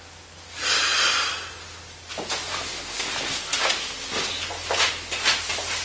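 A man's hard breath out about half a second in, at the end of a set of chin-ups, then a run of soft taps and shuffles from about two and a half seconds in as he moves about on carpet. A steady low hum sits underneath.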